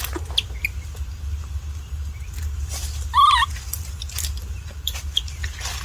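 A short, wavering squeak from a baby monkey about halfway through, over light rustling and crackling of dry leaves and dirt as it crawls, with a steady low rumble underneath.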